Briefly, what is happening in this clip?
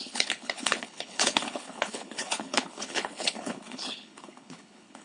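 Paper instruction leaflet and cardboard packaging crackling and rustling as they are handled and the leaflet is unfolded.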